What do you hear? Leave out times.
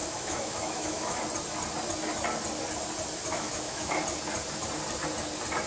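A quarter-scale replica of a Fowler 16 hp single-cylinder ploughing engine running on compressed air instead of steam. A steady hiss of air.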